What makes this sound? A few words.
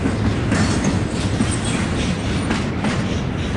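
freight train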